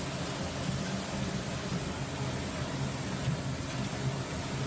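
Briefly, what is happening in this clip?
Adhesive-tape roll cutting machine running steadily, its motors driven by inverters: an even low hum with a thin, steady high whine over it.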